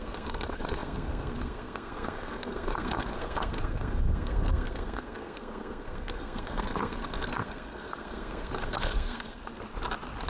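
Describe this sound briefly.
Mountain bike riding down a rough dirt singletrack: tyres rolling over dirt and stones, with frequent clicks and rattles from the bike.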